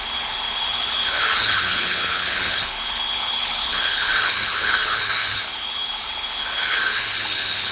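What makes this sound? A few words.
angle grinder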